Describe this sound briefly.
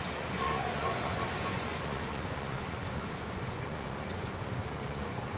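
Close-up city street traffic: a steady low rumble of engines and tyres from passing vehicles.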